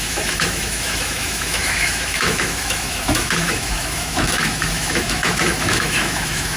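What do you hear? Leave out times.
Water rushing through a drain pipe, with scattered sharp knocks and clicks as loosened grease scale breaks away.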